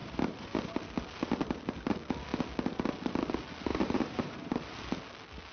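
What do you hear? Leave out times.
Starmine fireworks barrage.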